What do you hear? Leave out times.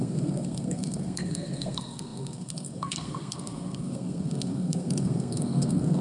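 Designed ambient background soundscape.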